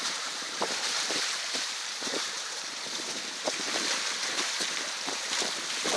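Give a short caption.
Wind buffeting the microphone over the steady rush of a sailing yacht's wake, with small splashes now and then.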